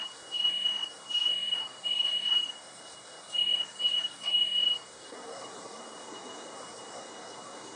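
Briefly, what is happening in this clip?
Electric piezo buzzer run off a homemade five-cell lemon-juice battery, sounding a single high steady tone keyed on and off by hand in Morse code, meant as the amateur-radio CQ call.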